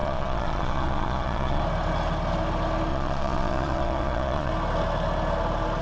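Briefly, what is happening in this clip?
Massey Ferguson 168 tractor's four-cylinder diesel running at a steady speed, driving the tanker's PTO-driven Battioni Pagani Garda 75 pump while it sprays irrigation water.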